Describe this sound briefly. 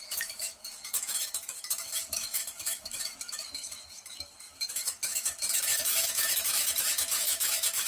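Wire balloon whisk beating egg and milk in a glass bowl. It starts with a few separate clinks against the glass.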